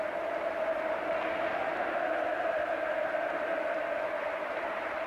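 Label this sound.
crowd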